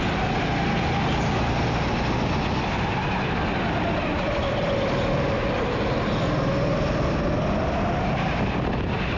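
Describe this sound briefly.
Onboard sound of a go-kart being driven at speed: its motor's pitch rises and falls several times with speed through the corners, over a loud, steady rumble.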